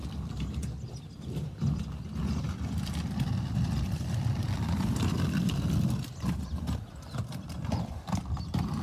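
Quad roller skate wheels rolling over coarse asphalt, a continuous low rumble that swells and fades as the skater moves, with a few sharp clicks.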